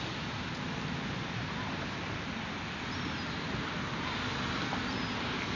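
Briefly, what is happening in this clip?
Steady outdoor background noise: a low rumble with a wide hiss over it, unchanging throughout.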